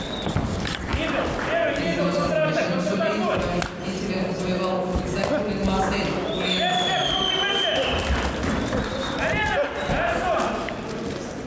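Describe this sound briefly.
Boxing gloves and kicks landing in a K-1 kickboxing bout: sharp thuds at irregular intervals, amid shouting voices.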